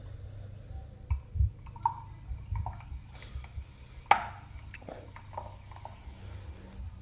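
Small handling noises: scattered short clicks and taps, the sharpest a little under four and a half seconds in, over a steady low hum.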